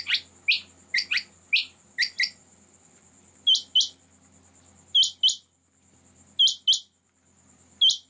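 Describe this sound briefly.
Several caged common quail (batair) calling.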